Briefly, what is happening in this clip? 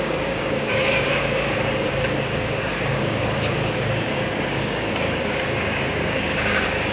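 Boatyard forklift's engine running steadily, a low rumble with a steady hum above it.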